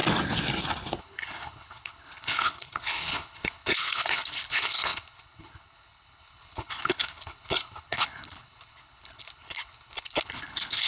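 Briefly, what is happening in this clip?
Foil wrapper of a Hershey's Kiss crinkling and tearing as it is peeled off by hand, in irregular rustling bursts.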